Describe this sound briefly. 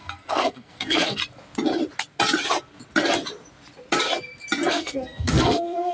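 Metal spatula scraping and knocking against a metal kadhai as potato and soybean curry is stirred and fried, in irregular strokes with short pauses between them.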